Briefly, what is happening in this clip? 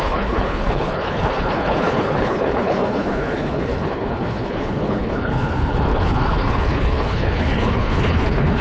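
Wind rushing over the microphone of a camera carried on a fairground thrill ride.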